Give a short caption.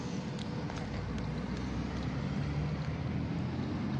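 Steady low rumble of distant road traffic.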